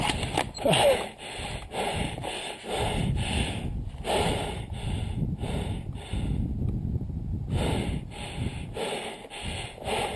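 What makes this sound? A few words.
breathing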